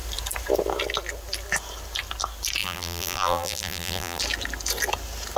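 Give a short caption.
Miniature pinscher chewing a homemade dog treat stick: faint, irregular crunching and mouth clicks.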